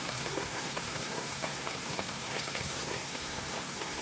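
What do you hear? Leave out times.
Hot oil sizzling steadily in a kadhai as besan-battered potato slices deep-fry into pakoras.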